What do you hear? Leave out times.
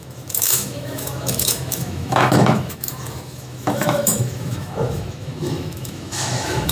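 Angle grinder switches and small tool parts being handled.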